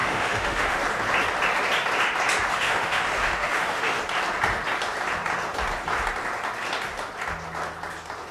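Audience applauding at the end of a live set, a dense steady patter of many hands that fades away near the end.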